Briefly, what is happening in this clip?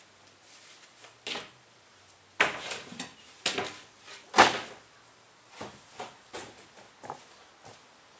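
A large plywood subfloor sheet being handled and laid down onto foam-board insulation on a bus floor: scattered knocks, scrapes and thuds.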